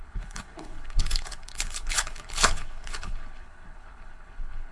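Foil trading-card pack being torn open and its wrapper crinkled by hand, a flurry of crackles thickest between about one and three seconds in.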